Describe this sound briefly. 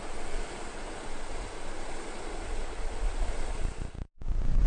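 Wind buffeting the microphone, a low rumble, over the steady rush of a small stream and waterfall.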